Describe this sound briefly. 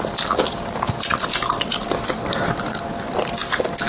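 Close-up eating sounds of spicy sea snails: irregular wet clicks and lip smacks as the snail meat is pried from the shells and chewed.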